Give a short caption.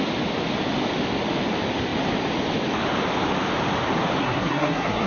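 Shallow river rapids rushing over rocks: a loud, steady wash of whitewater. Its level and tone change abruptly a few times.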